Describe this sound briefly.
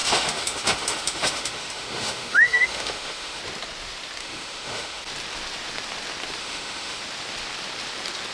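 Steady rain falling.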